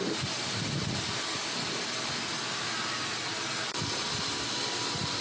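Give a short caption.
A steady hiss with scattered light knocks and taps of wooden pieces being handled and glued on a workbench.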